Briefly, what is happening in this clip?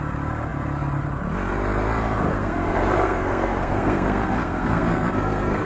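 Off-road dirt bike engine ridden on a rough trail, its revs rising and falling again and again as the rider shifts and throttles on and off.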